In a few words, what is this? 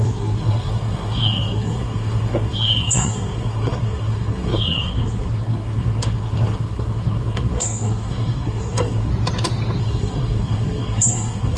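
bird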